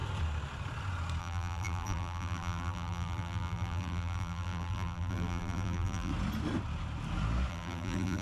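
Four-wheel-drive vehicle's engine running steadily at low revs.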